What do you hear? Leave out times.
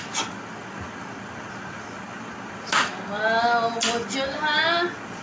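A kitchen knife striking a plastic cutting board as it slices the skin off a squash in downward strokes.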